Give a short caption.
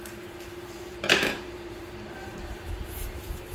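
Light knocks and clatter of a plate and fruit on a plastic tabletop as a baby monkey handles its food.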